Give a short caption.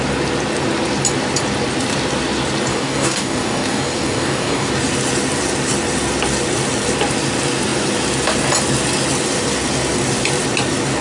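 Blended spice paste of garlic, shallot, chili and kencur frying in hot oil in a pan with a steady sizzle.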